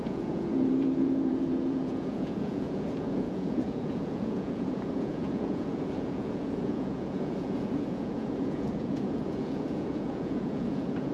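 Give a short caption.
Electric commuter train running along the track, a steady rumble and rail noise heard from inside the carriage.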